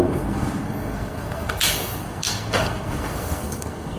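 Three sharp clicks within about a second, over a steady low room hum.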